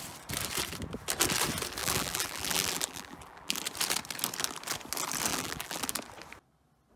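Plastic packaging and foil-type snack bags crinkling and rustling as hands rummage through shopping in a car boot, irregular and continuous. It stops abruptly about six and a half seconds in.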